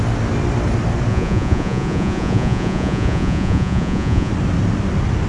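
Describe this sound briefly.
Dense road traffic of motorcycles and cars passing close by, engines running steadily.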